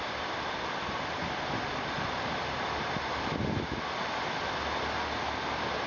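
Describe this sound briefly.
A Virgin Voyager diesel multiple unit's engines running as it moves off. After a cut, a Class 150 Sprinter diesel unit's engines run loudly as it moves along the platform under the station roof, with a rising whine just after the cut.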